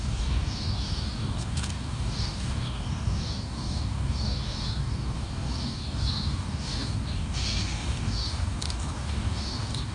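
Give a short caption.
Birds chirping faintly, a run of short high notes repeating again and again, over a low steady outdoor rumble.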